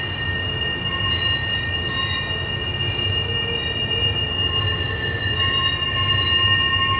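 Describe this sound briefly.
Intermodal freight cars rolling slowly round a tight curve: a steady low rumble of wheels on rail.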